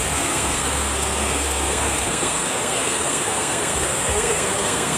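Steady rush of flowing water in an irrigation canal, even and unbroken.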